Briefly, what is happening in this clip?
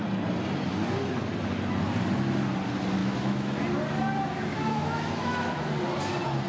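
Several demolition derby vans' engines running and revving as the vans push and ram one another.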